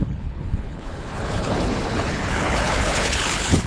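A pickup jeep's engine running as it drives past close by, over a loud steady low rumble.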